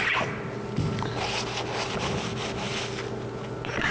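Fine-grit machinist's stone rubbing over the steel underside of a milling vise, a scratchy rasp that breaks off about half a second in and starts again near the end. It is stoning light surface rust off the vise base. In the gap there is a light knock about a second in and faint handling scrapes.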